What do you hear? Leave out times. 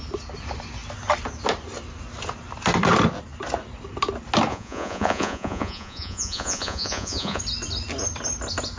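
Irregular plastic clicks and knocks from handling the suction tube and fittings of a hand-pumped vacuum oil extractor.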